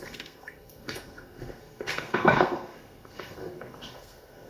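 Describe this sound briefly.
Thinned crème fraîche dribbling from a carton into a pan of cream sauce, with faint drips and splashes.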